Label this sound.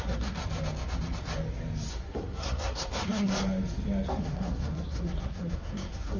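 sanding block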